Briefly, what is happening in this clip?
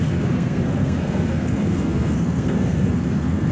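Freight train of railway tank wagons rolling past close by, its wagon wheels running steadily on the rails.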